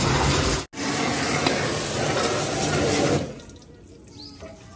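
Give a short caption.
Pressure washer jet spraying water onto a mud-caked tractor underside, a dense hissing splash.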